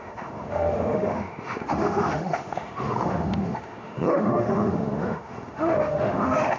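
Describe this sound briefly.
Two huskies play-fighting, growling and grumbling at each other in a string of short bursts.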